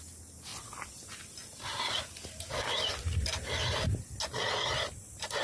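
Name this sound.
chainsaw file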